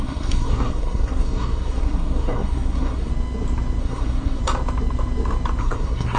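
Steady low hum with a few faint clicks and soft mouth sounds as a lemon drink is sipped through a straw from a glass jar mug.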